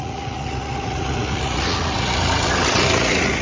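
Motorcycle engine running steadily while riding. An oncoming tractor passes close by about one and a half to two and a half seconds in, adding a louder rush of engine and road noise.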